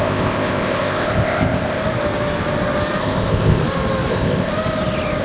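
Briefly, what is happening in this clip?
Brushless motors and propellers of a ZMR X210 racing quadcopter whining steadily under a rush of wind, heard from its onboard camera.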